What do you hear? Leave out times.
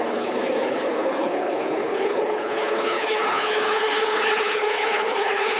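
A pack of Moto2 racing motorcycles at speed, several 600 cc four-stroke engines at once. Their pitch rises and falls as the riders accelerate, change gear and brake for corners.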